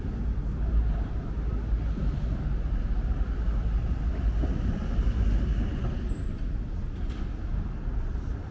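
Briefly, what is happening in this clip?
Steady low rumble of city traffic.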